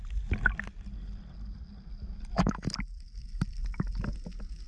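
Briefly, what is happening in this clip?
Seawater sloshing and gurgling around a camera held at and below the surface while snorkelling.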